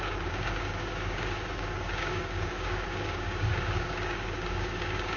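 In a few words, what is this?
motor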